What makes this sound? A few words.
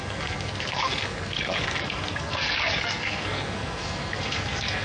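water basin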